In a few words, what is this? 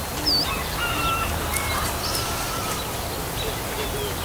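livestock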